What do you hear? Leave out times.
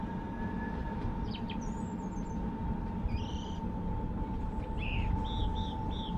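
Electric scooter motor whining at a steady pitch while riding, with wind rumbling on the microphone and birds chirping throughout.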